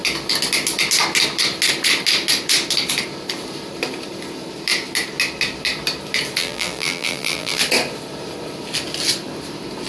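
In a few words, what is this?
pomegranate tapping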